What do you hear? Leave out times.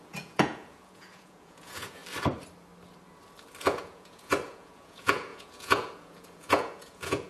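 Kitchen knife chopping chili peppers on a wooden cutting board.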